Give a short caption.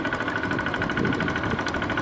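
Single-cylinder diesel engine of a two-wheel walking tractor running steadily under load as its cage wheels churn through flooded paddy mud, with a steady high whine over the engine note. Several brief louder surges break in.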